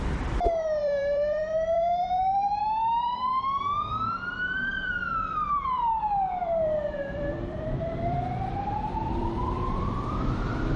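Emergency vehicle siren sounding a slow wail, cutting in abruptly under a second in. Its pitch rises for about four seconds, falls back over two or three seconds, then starts rising again.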